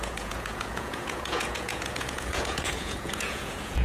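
Van high-flyer pigeons' wings flapping as two birds are released and take off, a quick, irregular run of sharp wing claps.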